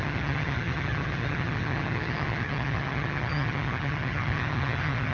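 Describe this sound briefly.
Steady outdoor background noise: a low rumble with an even hiss over it and no distinct event.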